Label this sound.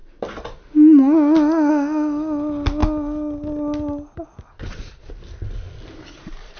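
humming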